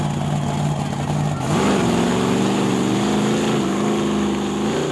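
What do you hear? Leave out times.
Maximum Destruction monster truck's supercharged V8 running steadily.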